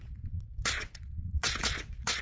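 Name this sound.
rifle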